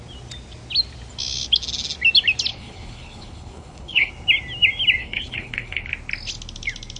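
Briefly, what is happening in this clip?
Songbirds singing and chirping, with quick repeated trills and short calls from several birds overlapping.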